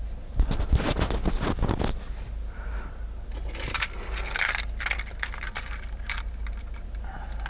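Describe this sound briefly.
Clicks, scrapes and rustles of something being handled inside a car cabin.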